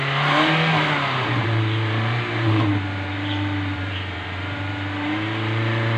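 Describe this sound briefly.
Toyota Innova's engine being revved up and down repeatedly while its exhaust blows out smoke during a carbon-cleaning (decarbonising) treatment.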